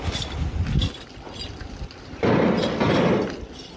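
Water from a hose spraying onto a burlap-wrapped concrete column, wetting the wrap to keep the concrete curing: a loud rushing splash starting about two and a half seconds in and lasting about a second.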